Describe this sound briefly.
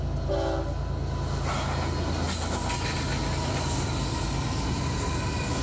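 Freight train going by.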